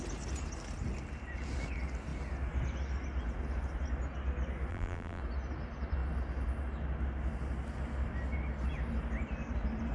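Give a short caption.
Distant Škoda class 350 electric locomotive approaching on the Ex 600 express.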